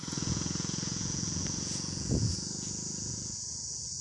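Steady high insect chirring over a rapid low pulsing, with a brief louder swell about two and a half seconds in; the low pulsing fades near the end.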